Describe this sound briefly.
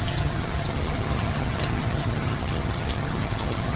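Steady rain falling, an even hiss throughout.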